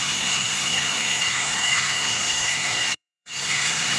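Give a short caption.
Steady hiss of an oxygen-LPG cutting torch cutting steel plate, over a steady hum whose pitch wavers now and then.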